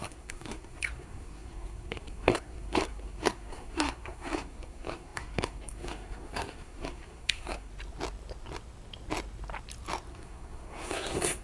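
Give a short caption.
A person chewing crunchy raw vegetables and vegetable laab close to a clip-on microphone: a long run of irregular crisp crunches and chewing.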